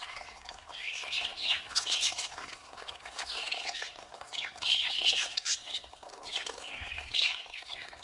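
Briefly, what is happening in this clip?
A flock of budgerigars chattering and chirping nonstop, many birds calling over one another in quick, high warbles and squawks.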